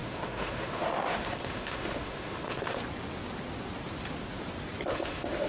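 Several dogs sniffing and eating French fries off concrete: scattered short snuffles and clicks of mouths and claws, the sharpest click about four and a half seconds in.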